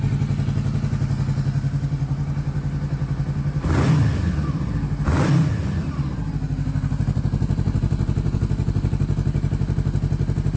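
2015 Honda CB500F's parallel-twin engine idling through an aftermarket Black Widow exhaust, with two quick throttle blips about four and five and a half seconds in, each revving up and dropping straight back to idle.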